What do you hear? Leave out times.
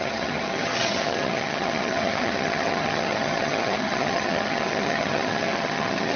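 Steady running noise of HDPE pipe extrusion-line machinery, with a faint steady hum.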